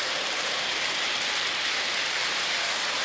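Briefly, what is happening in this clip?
O gauge model freight train rolling past close by, its metal wheels rattling steadily on the track.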